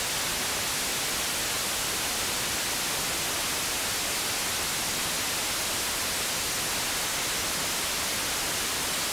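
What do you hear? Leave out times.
Loud, steady hiss of static, like white noise, with no speech audible through it.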